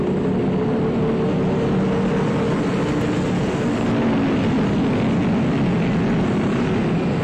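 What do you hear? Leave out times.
A large group of motorcycles and scooters riding together, their engines making one loud, steady, overlapping drone.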